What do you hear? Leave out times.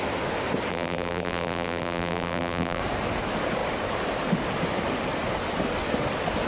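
Shallow, fast river rushing over stones.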